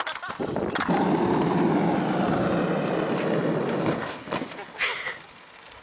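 Skateboard wheels rolling on asphalt: a steady rumble for about four seconds that fades away, with a few clacks near the start.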